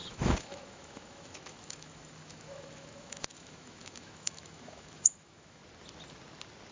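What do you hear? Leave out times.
Small songbird pecking and shuffling through a pile of sunflower seeds on a feeder, the seeds giving faint scattered clicks and ticks.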